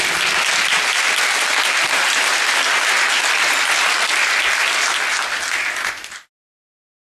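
Audience applauding, many people clapping together, cutting off suddenly near the end.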